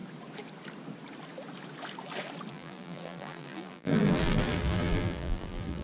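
Small lake waves lapping and trickling among shoreline rocks, with faint ticks. About three and a half seconds in, the sound cuts abruptly to a loud rush of wind on the microphone that eases off.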